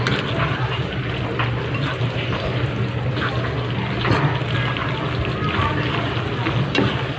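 Cooked pasta being tossed and mixed by hand with a creamy sauce in a bowl: soft, wet squishing with scattered light clicks.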